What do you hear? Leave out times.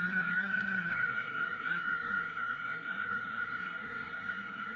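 BMW R1150GS air-cooled boxer-twin motorcycle engine running under way.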